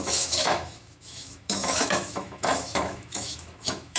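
A metal spatula scraping around a metal kadhai as it stirs dry roasted bread crumbs: a run of rasping strokes, with a short pause about a second in.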